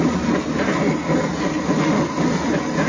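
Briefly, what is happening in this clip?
Spindle of a CNC-converted Harbor Freight X2 mini mill running at 4500 RPM while a 3/8-inch three-flute carbide end mill bores a half-inch hole in an aluminium block: a steady, loud whir of the spindle mixed with the hissing rasp of the cutter throwing chips.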